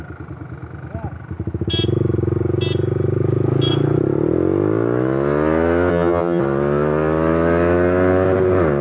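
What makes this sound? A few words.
motorcycle engine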